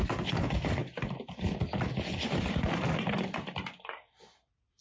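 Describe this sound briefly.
Hollow plastic toy balls and capsule eggs clattering and knocking together as a hand rummages through them. The sound comes in dense runs of rapid clicks.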